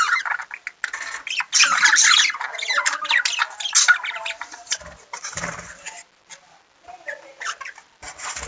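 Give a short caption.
Budgerigars chirping and chattering in irregular bursts of high chirps and clicks, with a few louder bursts of noise.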